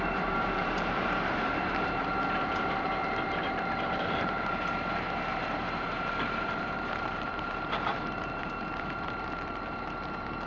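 EMD diesel-electric locomotives of a CSX local rolling slowly past close by, engines running steadily with a rumble under a steady high whine. A short squeal stands out about seven and a half seconds in.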